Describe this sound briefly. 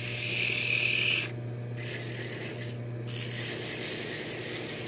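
Sandpaper hissing against a wooden lid spinning on a wood lathe, over the steady hum of the lathe motor.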